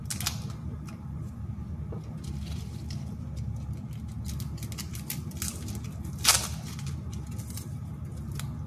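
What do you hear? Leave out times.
Dry, papery garlic skins crackling and tearing as cloves are peeled with a small knife: scattered irregular crackles and scrapes over a steady low hum.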